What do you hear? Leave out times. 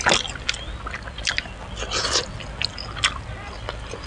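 A person chewing and biting braised pork leg and fresh vegetables close to the microphone: faint, irregular wet smacks and clicks.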